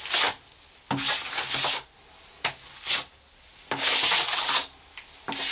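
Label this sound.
scraping tool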